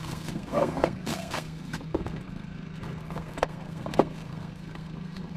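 Cardboard box and bubble-wrap packaging handled during an unboxing: scattered light knocks, taps and rustles, the sharpest knock near the end. A steady low hum runs underneath.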